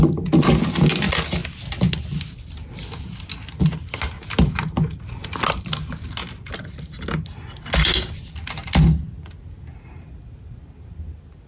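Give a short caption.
Handling of a Sears KSX Super 35mm SLR camera body. There is rustling and a run of small mechanical clicks.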